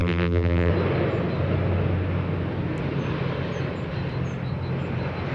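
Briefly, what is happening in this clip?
ATR 72-600 turboprop airliner's twin Pratt & Whitney PW127M engines and propellers during the landing rollout.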